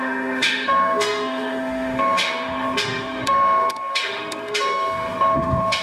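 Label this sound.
church bell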